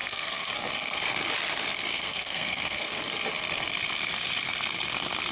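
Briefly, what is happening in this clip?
A strong stream of water from a hose pouring into a blue plastic drum: a steady splashing hiss, the flow arriving at good pressure.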